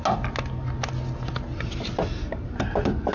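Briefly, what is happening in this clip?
Light hammer taps on a camshaft position sensor, driving it into its bore in the engine.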